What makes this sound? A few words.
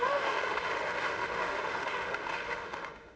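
audience applause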